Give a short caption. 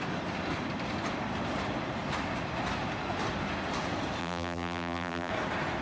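Freight train cars rolling past at close range: a steady rumble and rattle of steel wheels on the rails, with scattered clicks and clanks from the wheels and cars.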